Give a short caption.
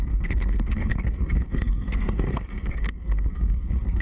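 Wind rushing over an action camera's microphone as a mountain bike descends a dirt singletrack fast: a loud, steady low rumble. Brief knocks and rattles come through as the bike runs over rough ground.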